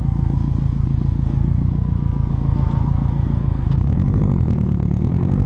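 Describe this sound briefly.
Subaru Impreza GC8's flat-four engine through an aftermarket 'twister' exhaust, heard close to the tailpipe.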